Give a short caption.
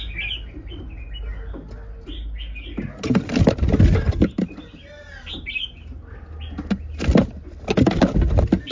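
Male Chinese hwamei chirping and giving short calls.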